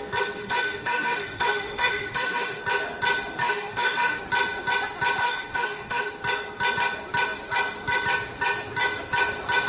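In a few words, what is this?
percussion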